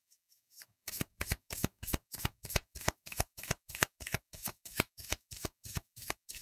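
A tarot deck being shuffled by hand: a steady run of quick card slaps and flicks, about five a second, starting about half a second in.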